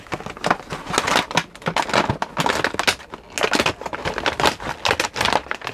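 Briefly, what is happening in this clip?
Clear plastic packaging crinkling and crackling in the hands as it is handled, in many short, irregular crackles.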